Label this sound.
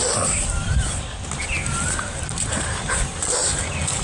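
animal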